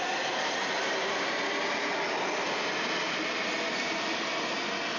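A New York City Subway R142A train pulling out of an underground station: a loud, steady rumble of the cars running on the rails, with a faint motor whine.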